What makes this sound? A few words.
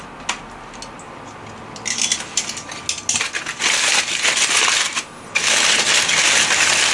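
aluminium foil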